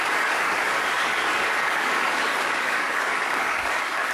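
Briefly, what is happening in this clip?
A large theatre audience applauding steadily.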